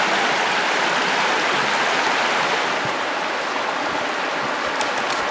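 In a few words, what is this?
hand saw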